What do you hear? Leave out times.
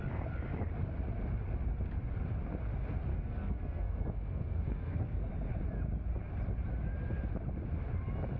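Wind buffeting the camera microphone in a steady low rumble, with water rushing and splashing along the hulls of a Hobie Tiger F18 catamaran under sail.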